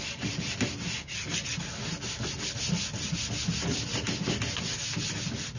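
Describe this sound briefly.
Sanding a microwave's outer casing.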